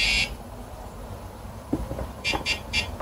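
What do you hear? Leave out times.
SciSys Chess Champion Mark V chess computer being keyed in.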